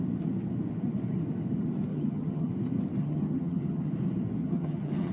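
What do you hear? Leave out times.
Steady cabin noise of an airliner on approach, with engines and airflow heard from a window seat over the wing, a low, even rush.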